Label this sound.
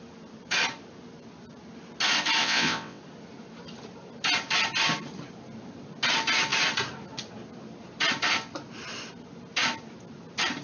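window glass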